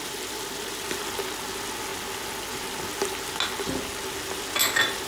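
Bok choy, carrots and bell peppers frying in a stainless steel pot with a steady, faint sizzle. A sharp click comes a little past halfway, and two more near the end.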